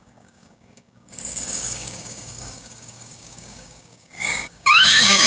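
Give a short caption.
A boy making silly raspy throat and mouth noises with a finger in his mouth.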